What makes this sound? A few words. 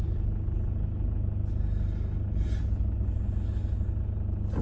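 car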